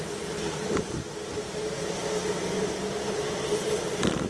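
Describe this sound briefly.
Car cabin noise while driving on a wet road in the rain: steady tyre and engine noise with a steady hum.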